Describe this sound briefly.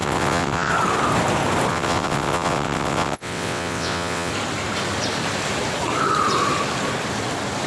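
Swimming-pool water lapping and splashing close to the microphone, held just above the surface.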